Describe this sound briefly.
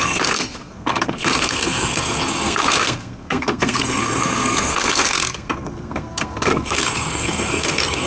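Cordless impact wrench hammering lug nuts tight onto a refitted wheel, in many short bursts of rapid rattling with brief pauses between nuts.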